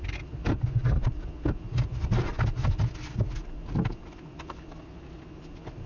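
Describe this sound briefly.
Irregular knocks and clatters of a power tool and timber being handled on a wooden workbench.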